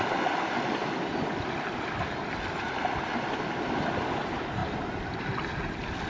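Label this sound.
wind and waves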